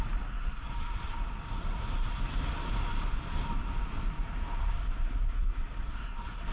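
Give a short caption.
A snowboard's base and edges scraping and hissing across groomed snow, with wind rushing over the microphone as the rider descends.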